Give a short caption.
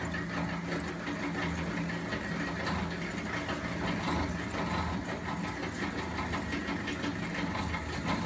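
Scrap shredder running on waste air-conditioner radiators. It starts as a steady machine hum with a thin held tone.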